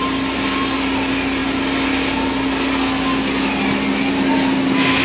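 Steady machine hum with a low drone and an even hiss, and a brief swell of hiss near the end.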